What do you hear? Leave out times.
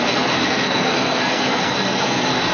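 Hot melt adhesive label coating and laminating machine running: a loud, steady mechanical noise with a constant low hum and a thin high whine.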